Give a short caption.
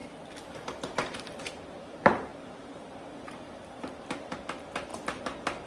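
A spoon scraping bouillon paste out of a jar.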